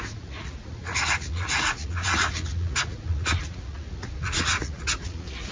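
Green felt-tip marker writing on lined notepad paper: about ten short, faint strokes as a string of digits is written.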